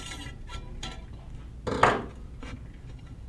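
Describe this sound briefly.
Duckbill pliers and safety wire clicking and clinking against bolt heads.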